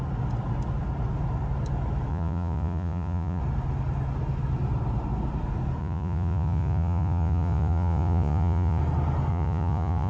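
Cabin sound of a 2016 Chevrolet Camaro SS's V8 cruising steadily at about 50 mph, a loud deep exhaust drone. The drone grows slightly louder about six seconds in.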